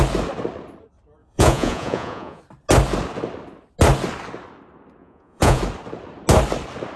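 Gunshots fired one at a time: six shots about a second to a second and a half apart, each followed by a fading echo.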